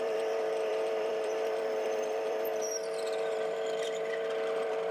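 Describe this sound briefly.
TV16 lathe running with a twist drill boring into a spinning duralumin blank: a steady machine whine throughout.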